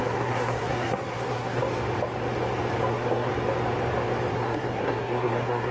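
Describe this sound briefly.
Steady whir and hum of a kitchen exhaust fan.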